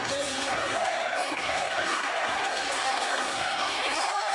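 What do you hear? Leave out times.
Basketball game in a gym: the ball bouncing on the hardwood floor and sneakers squeaking, under a steady din of indistinct voices from players and spectators, echoing in the hall.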